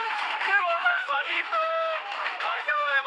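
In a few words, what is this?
shouting and applause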